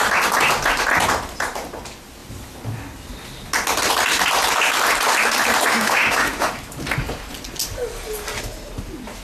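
Audience applause in two rounds: the first dies away about a second in, the second rises about three seconds in and fades out roughly three seconds later.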